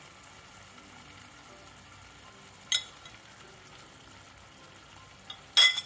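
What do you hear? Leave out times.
A mushroom and bell-pepper sauce sizzling low and steady in a frying pan as it is stirred with a wooden spoon.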